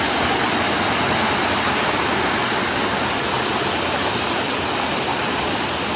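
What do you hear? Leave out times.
Steady rush of flowing water from a stream or waterfall.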